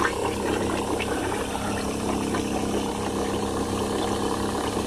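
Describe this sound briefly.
NorthStar 12-volt electric sprayer pump running steadily, circulating a muriatic acid and water solution through a pressure washer's heater coil to descale it.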